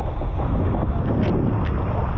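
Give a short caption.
Wind buffeting the microphone over the rush and spray of water from a cable-towed wakeboard cutting across the lake.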